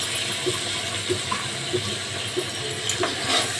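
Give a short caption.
Onion-tomato masala sizzling steadily as it fries in a metal kadai, with fresh coriander and green chilli stirred in. A steel spoon scrapes and taps lightly against the pan now and then.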